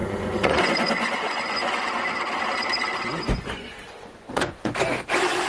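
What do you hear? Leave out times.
Pillar drill boring a 12 mm hole into a solid steel block: the motor runs steadily.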